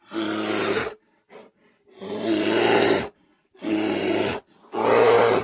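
A large animal gives deep growling roars: four bursts about a second long each, with a short faint one after the first.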